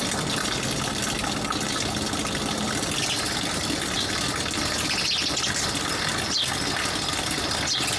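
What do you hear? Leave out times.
House sparrows chirping.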